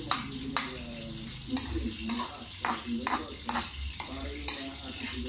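Metal spoon scraping and clinking against a frying pan in repeated irregular strokes, stirring a sauté of tomatoes and ground meat that sizzles underneath.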